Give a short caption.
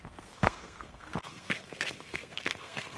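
Footsteps of a hiker walking uphill on a dirt and rock trail: a steady run of short scuffs and steps.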